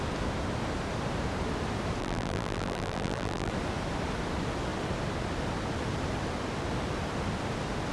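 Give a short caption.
Steady roar of rushing water from the Niagara River's falls and rapids, an even unbroken noise.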